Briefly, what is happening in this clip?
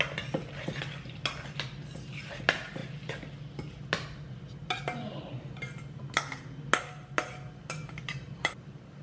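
Kitchen utensils and bowls clinking and scraping as salsa ingredients are scraped together, mixed, and tipped from a stainless steel bowl: irregular sharp clatters, over a steady low hum.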